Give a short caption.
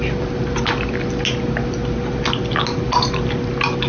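Chewy rice-cake tteokbokki being chewed, with its thick gochujang sauce squishing around the chopsticks: scattered small wet clicks and smacks.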